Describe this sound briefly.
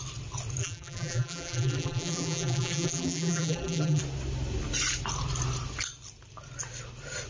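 Close-miked chewing of fried egg and spicy instant fried noodles, with wet mouth clicks and smacks throughout. A steady low hum runs underneath.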